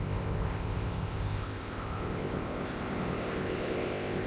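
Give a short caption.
Road traffic.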